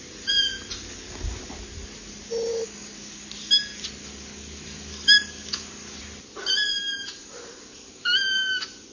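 A kitten mewing over and over: about six short, high-pitched mews, the two just after the middle drawn out longer. A single dull bump about a second in.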